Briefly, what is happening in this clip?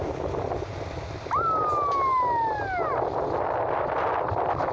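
Wind buffeting the phone's microphone in steady rough gusts.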